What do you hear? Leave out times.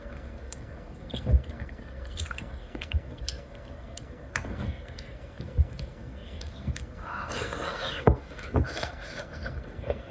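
Close-miked chewing and mouth sounds of someone eating roasted beef bone marrow, with short clicks and scrapes of a metal utensil digging marrow out of the bones and a few louder noisy spells of eating.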